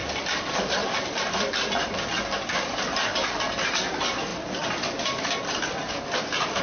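Costumes hung with recycled cans, bottles and plastic bags being shaken, a dense clatter of small clinks and rustles that starts abruptly and goes on for about eight seconds.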